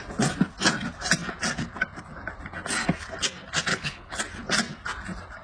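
Close-miked eating sounds: wet smacking, chewing and sucking as meat is gnawed off a goat rib bone, in an irregular run of sharp clicks several times a second.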